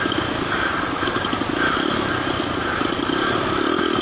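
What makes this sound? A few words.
motorcycle engine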